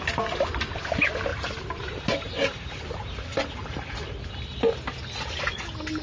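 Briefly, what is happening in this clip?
Small metal bowl scooping muddy water in a shallow ditch: splashes and pours, with clinks and scrapes of metal against a larger steel basin, in several bursts.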